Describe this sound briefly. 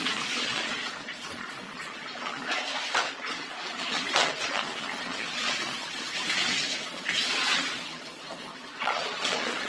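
Laundry being washed by hand in a plastic basin of soapy water: garments are plunged, squeezed and lifted so water sloshes, splashes and pours back into the tub, in repeated surges.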